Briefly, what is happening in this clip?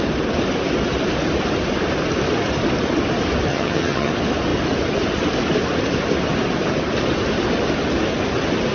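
River current flowing steadily over a shallow riverbed, an even rush of water with no breaks.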